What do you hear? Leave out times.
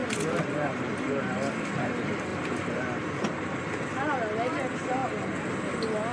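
Indistinct conversation inside a moving passenger rail car, over the train's steady running noise on the track, with a few faint clicks.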